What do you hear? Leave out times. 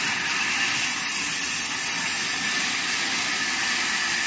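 Vertical band sawmill running, its band saw blade cutting through planks as they are fed along the table: a steady, loud, high hiss with a constant high whine.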